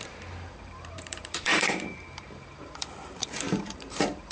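A Lego Bionicle shadow leech sphere launcher fires with one sharp snap about one and a half seconds in, followed by a few lighter plastic clicks and knocks.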